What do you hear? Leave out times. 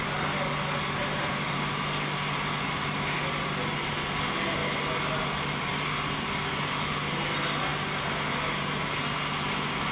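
Steady hum of large commercial kitchen machinery running, a constant low drone with an even wash of mechanical noise over it.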